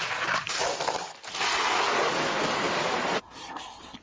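River pebbles being heated in hot oil in a wok and scooped with a wire strainer: the stones clatter against each other and the pan over a dense sizzle. The sound comes in three loud stretches, then drops to a quieter level about three and a half seconds in.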